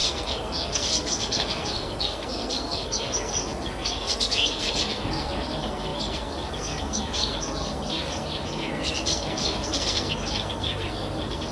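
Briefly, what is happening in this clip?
Small songbirds chirping and twittering in quick, dense runs, over a steady low hum.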